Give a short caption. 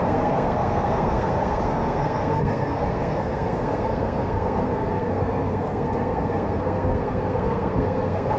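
Fukuoka City Subway Series 2000 train (Hitachi GTO-VVVF control) running, heard from inside the car: a steady rumble and whir of the wheels and running gear, with a few short sharp clicks.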